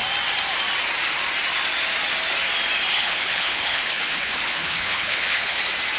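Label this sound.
crowd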